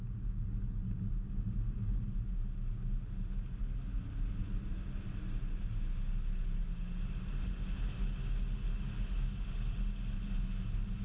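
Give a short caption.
Ford Focus ST's turbocharged 2.0-litre four-cylinder heard from inside the cabin at track speed, under a dense low rumble of road and wind noise.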